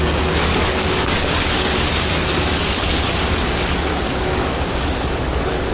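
Steady city street ambience: an even hiss of distant traffic and outdoor noise, with one small click about a second in.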